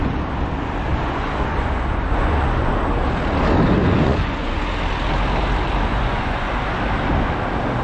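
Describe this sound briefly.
Road noise heard from a moving scooter: a continuous rush of wind and tyre noise with cars passing and a car engine humming nearby.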